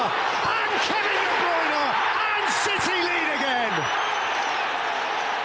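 Football stadium crowd roaring and cheering a goal, a dense steady roar with individual shouts falling in pitch over it and a few sharp knocks.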